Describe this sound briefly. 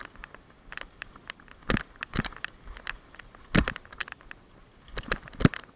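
Mountain bike rattling over a rough grassy track: irregular sharp clacks and knocks as it hits bumps, some in quick clusters, over a faint steady high whine.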